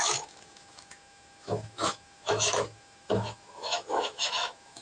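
A loud rustle that stops about half a second in, then about six short, quiet rasping rubs spread over the next few seconds.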